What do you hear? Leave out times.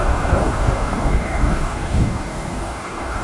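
A distant engine drone with a faint steady whine, under gusts of wind buffeting the microphone.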